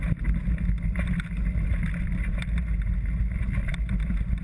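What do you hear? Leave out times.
Wind buffeting and trail rumble on a camera mounted on a mountain bike riding fast down a dirt singletrack.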